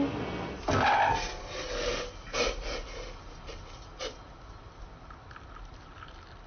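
Kitchen clatter: a few sharp knocks and clinks of a cooking pot and mug, the loudest about half a second in, then quieter.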